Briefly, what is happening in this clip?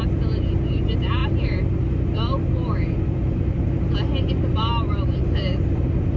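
Steady low drone of a semi-truck's engine heard inside the cab, with a woman's voice over it.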